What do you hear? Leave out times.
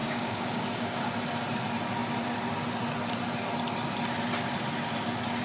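Large pots of water at a rolling boil, bubbling and hissing as whole plum tomatoes are blanched, with a steady hum underneath.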